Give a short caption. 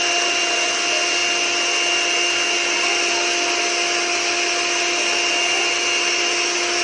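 Singer electric hand mixer on its stand, its beaters whisking a liquid mixture in a plastic bowl.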